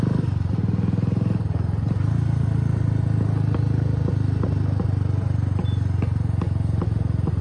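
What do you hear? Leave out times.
Royal Enfield Classic 350's single-cylinder engine running through an aftermarket exhaust while being ridden, a steady, deep, bassy thumping beat.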